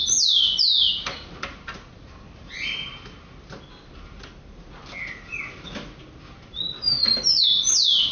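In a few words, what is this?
bird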